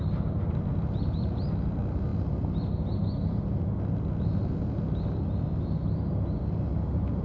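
Steady low mechanical hum, with birds chirping in short clusters of two or three quick high calls, several times over.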